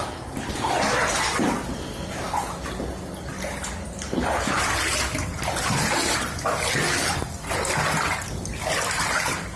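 Muddy floodwater on a floor splashing and sloshing in repeated short swishes, roughly one a second.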